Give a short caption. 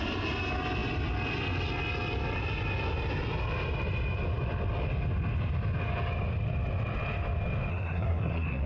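Engine noise: a loud, steady low rumble with a high whine that falls slowly in pitch.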